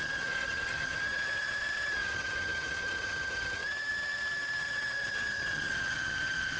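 Tiny Whoop micro quadcopter's motors whining in flight at a high, steady pitch that steps with the throttle: slightly lower about two seconds in, higher again about four seconds in, and dropping near the end.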